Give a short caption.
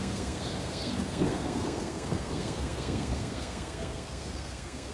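Thunderstorm soundscape: steady rain with low rolling thunder, slowly fading out.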